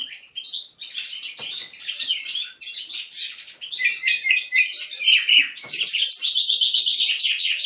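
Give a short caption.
A caged songbird singing long, fast warbling phrases with rapid trills, in four bouts separated by short pauses.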